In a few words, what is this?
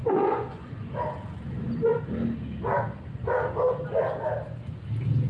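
dog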